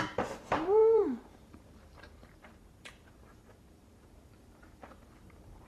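A spoonful of rice taken into the mouth with wet lip-smacking clicks, then a short hummed "mm" that rises and falls in pitch about half a second in, followed by soft chewing clicks.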